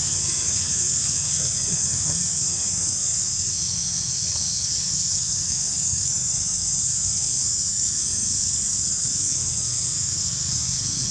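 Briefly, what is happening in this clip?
Steady, high-pitched buzzing of an insect chorus, with a low rumble underneath.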